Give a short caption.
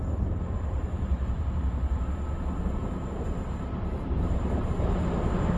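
Freightliner Class 66 diesel locomotive with its EMD two-stroke V12 engine, hauling a container freight train. It approaches and passes, and its engine drone grows steadily louder.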